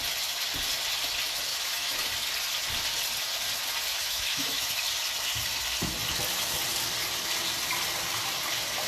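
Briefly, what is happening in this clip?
Chicken thighs sizzling as they brown in oil in a skillet, a steady hiss.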